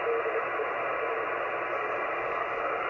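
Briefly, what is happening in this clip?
Elecraft K2 transceiver receiving CW on the 30 m amateur band through its speaker.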